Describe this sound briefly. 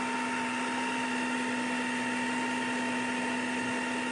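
Multi-Chef food processor motor running steadily at speed 4, whipping three eggs in its bowl.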